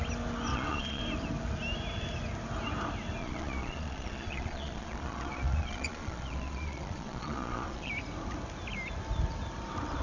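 Wind buffeting the microphone, with birds chirping now and then and the faint steady hum of a distant radio-controlled model plane's motor, which fades out about five and a half seconds in.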